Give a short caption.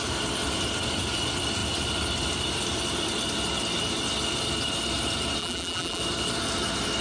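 CNC lathe deep-hole drilling with a through-coolant drill: the spindle turning, coolant spraying over the work and a steady high whine.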